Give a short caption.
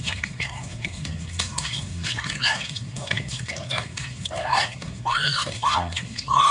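Water splashing and sloshing in a plastic basin as hands swish and rinse lettuce leaves in a sink, with drips as the leaves are lifted out.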